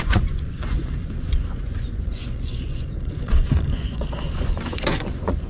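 Fishing reel working under load while a hooked bass is fought: runs of fine, rapid clicks and a buzzing stretch of line and drag, over low wind rumble on the microphone. A single sharp thump comes a little past the middle.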